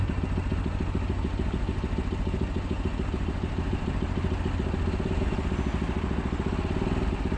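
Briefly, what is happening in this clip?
125cc motorcycle engine idling steadily while stopped.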